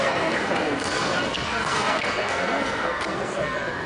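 Badminton racket strikes on a shuttlecock during a rally: a few sharp, separate hits over the few seconds, the loudest about two seconds in, heard in a large hall.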